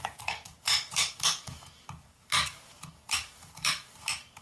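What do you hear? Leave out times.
Kitchen knife chopping a dry, crumbly bubble bar into small pieces.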